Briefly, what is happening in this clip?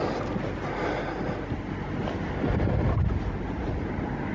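Handling noise from a camera close to a fishing rod and spinning reel while a hooked fish is played.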